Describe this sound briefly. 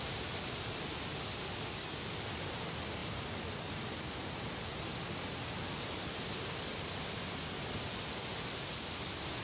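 Loud, steady rushing of a muddy floodwater torrent cascading over rocks.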